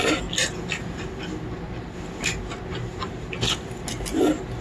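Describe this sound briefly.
Mukbang eating sounds of cold buckwheat noodles: slurping noodles and chewing, with wooden chopsticks clicking now and then against a stainless steel bowl.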